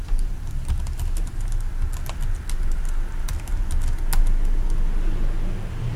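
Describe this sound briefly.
Computer keyboard typing.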